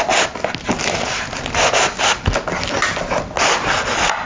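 A cardboard box being opened and handled, its white paper wrapping rustling: irregular scraping, rustling and crinkling, with one dull thump about halfway through.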